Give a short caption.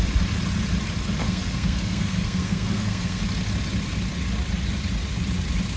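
Small narrow-gauge locomotive hauling an open passenger car, heard from a distance as a steady low rumble of the running train.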